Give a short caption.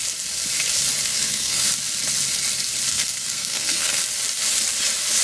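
Cut drumstick (moringa) pieces sizzling steadily in a hot metal karahi, with a constant hiss and crackle of frying. A metal spatula stirs and scrapes them against the pan.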